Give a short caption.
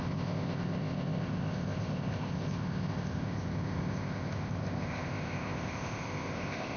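Komatsu D155A bulldozer's diesel engine running steadily.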